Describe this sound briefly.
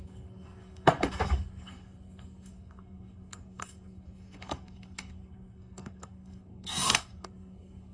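Light knocks and clicks of a white cabinet panel being set onto a minifix connector bolt and seated against a base board.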